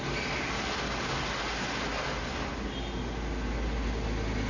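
Steady rushing background noise with a low hum, like an air conditioner or fan running. A brighter hiss swells over the first couple of seconds and then eases.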